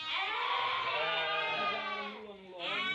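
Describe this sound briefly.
Sheep bleating loudly in a crowded pen: four or five long, wavering calls, one after another with hardly a gap.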